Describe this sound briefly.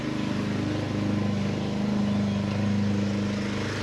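A small engine runs steadily at an even pitch. Over it come two spells of fabric rustling and a few sharp clicks as a nylon bundle is rolled up and strapped.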